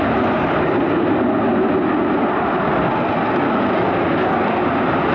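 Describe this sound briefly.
Belgian F-16A Fighting Falcon's Pratt & Whitney F100 turbofan, loud jet noise as the fighter flies its display.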